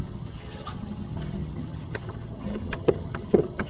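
Plastic air filter box cover being fitted back onto the engine: a run of short clicks and knocks in the second half. A steady high trill of crickets runs underneath.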